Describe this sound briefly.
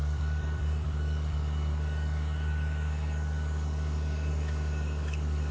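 Farmall 756 tractor engine running steadily at a constant speed as the tractor drives through deep snow, loud from the operator's seat.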